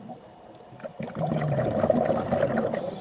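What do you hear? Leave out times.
A scuba diver breathing through a regulator underwater.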